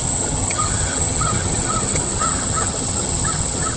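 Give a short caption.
Steady high-pitched insect drone over an open field.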